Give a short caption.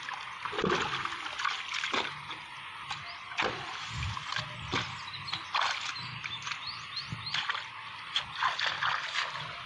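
Irregular splashing and squelching as feet and hands move through shallow muddy water and wet mud, with occasional sharper splats.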